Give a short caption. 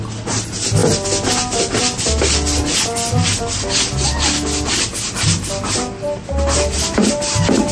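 Stiff-bristled deck brush scrubbing wet wooden deck tiles in quick, repeated back-and-forth strokes.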